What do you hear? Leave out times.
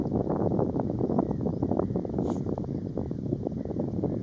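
Wind buffeting the microphone in gusts, with a bird calling now and then over it.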